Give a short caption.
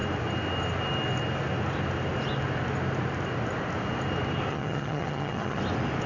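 Steady outdoor background noise of distant traffic: an even hum with a faint thin high tone running through it.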